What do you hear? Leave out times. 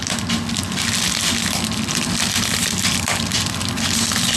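Parcel packaging being handled and torn open by hand: crinkling and rustling wrapping with sharp crackles scattered throughout.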